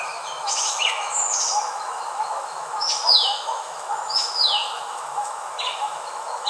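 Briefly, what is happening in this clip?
Wild songbirds singing and calling: a dense mix of short chirps, whistles and quick rising and falling notes, over a steady background hiss.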